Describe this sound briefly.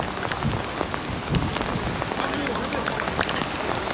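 Outdoor noise at a football pitch picked up by the camera microphone: a steady crackling hiss with scattered small clicks.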